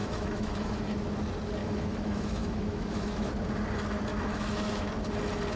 berlin, hermannplatz: warenhaus, defekte rolltreppe - the city, the country & me: grinding noise of moving staircase and children entering karstadt department store
the city, the country & me: june 3, 2008